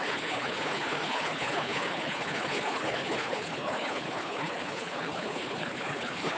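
Fast-flowing, muddy stream rushing steadily: a continuous, even hiss of moving water.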